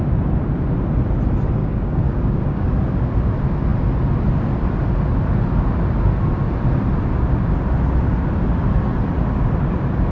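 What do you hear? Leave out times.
Steady low rumble of distant city traffic heard from high up, an even wash of noise with no single vehicle or event standing out.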